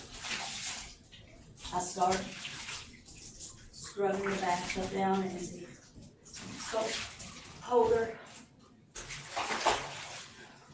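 A bathtub being scrubbed by hand with Ajax cleanser and bleach: bursts of scrubbing and water swishing, each about a second long, come four times.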